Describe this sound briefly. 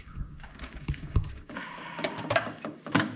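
Water running steadily, like a tap, with a few dull knocks.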